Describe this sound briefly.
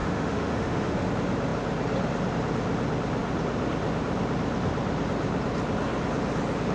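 Amphibious excavator's diesel engine running steadily.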